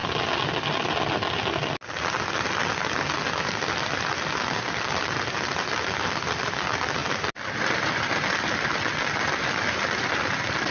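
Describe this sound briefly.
Heavy rain falling, a steady dense hiss of rain on grass and tent fabric, broken by a few brief gaps where the shot changes.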